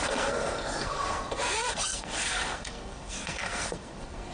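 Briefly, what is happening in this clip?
Handling noise from fishing tackle: several sharp knocks and clicks.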